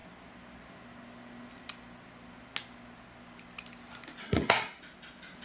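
A plastic hot glue gun set down on a wooden tabletop: a short double knock near the end, the loudest sound here. There is a single light click a little earlier, over a steady low hum.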